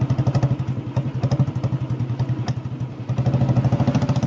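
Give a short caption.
Royal Enfield Bullet 350's single-cylinder engine running with a rapid, even exhaust beat, with louder stretches and short blips of throttle.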